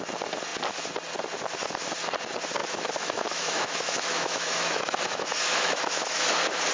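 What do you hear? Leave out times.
Wind buffeting the microphone and water rushing past a moving boat, with the steady hum of a motorboat engine underneath.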